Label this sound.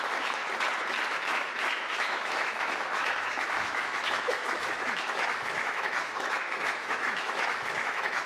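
applause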